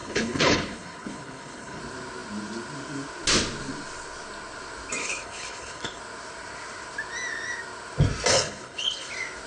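Knocks of kitchen things being handled and set down: four sharp knocks, the loudest a double knock near the end as a metal mixing bowl of dough is put down on the wooden table. Faint high chirps come in between.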